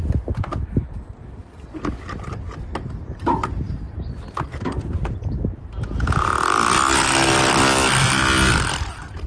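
Cordless core drill boring into a stone wall: the motor runs loud and steady for about three seconds around the middle, then stops. Small knocks and scrapes of the tool against the stone come before and after.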